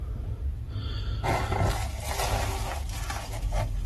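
Bubble wrap crinkling faintly as hands lift and unwrap it, starting about one and a half seconds in.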